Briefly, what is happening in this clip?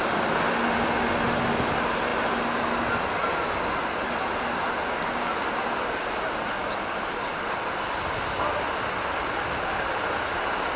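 Street traffic noise at a junction: a steady mix of idling car engines and road noise around the stopped bicycle.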